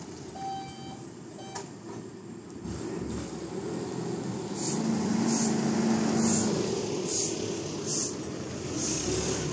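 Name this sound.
reversing alarm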